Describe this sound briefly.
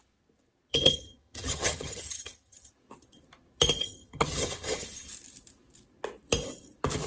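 Metal teaspoon scooping dried minced onion flakes from a plastic container and tipping them into a glass mason jar. The spoon clinks with a short ring on the jar several times, between stretches of dry rustling and scraping of the flakes.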